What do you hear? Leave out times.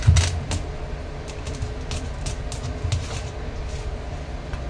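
A knife cutting soft barfi in a steel plate.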